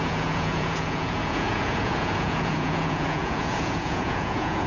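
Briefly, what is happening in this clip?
Diesel multiple unit train's diesel engine running loudly as the train pulls out of the station, over a steady rumble of the moving train.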